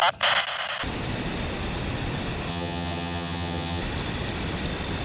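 Handheld radio's speaker hissing static, broken by a few short gaps, which cuts off about a second in. A steady even background hiss and rumble follows.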